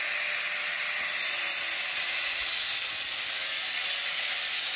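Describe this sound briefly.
1400-watt Bosch angle grinder with a cutting disc slicing into a scooter's metal frame.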